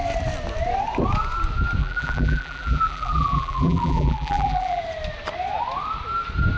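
Emergency vehicle siren sounding a slow wail: each cycle climbs quickly in pitch, then falls slowly over about three to four seconds, rising again twice. Low rumbling noise runs underneath.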